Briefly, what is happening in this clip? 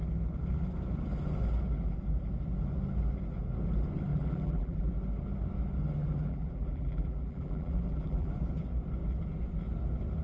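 Race pickup truck's engine running at low, steady throttle, a loud deep drone with small rises and falls, heard from onboard the truck.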